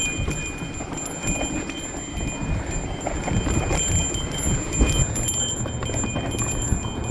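Mountain bike rolling fast downhill over sandstone rock and dirt: frame, chain and components rattling with frequent knocks over bumps, over a low rumble of wind and tyre noise on the bike-mounted microphone.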